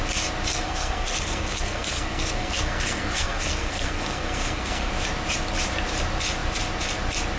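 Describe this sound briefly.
Paintbrush stroking and dabbing paint onto a sculpted model tree close to the microphone.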